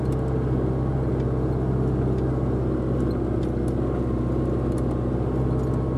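Renault Ceres 95X tractor's John Deere diesel running steadily under load while pulling a mounted plough, heard from inside the cab.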